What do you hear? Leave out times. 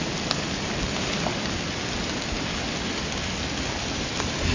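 A steady even hiss.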